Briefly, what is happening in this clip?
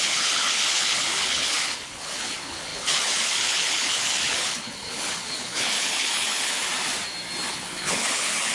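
Baldwin-built NSW 59 class 2-8-2 steam locomotive 5917 blowing steam from its open cylinder drain cocks.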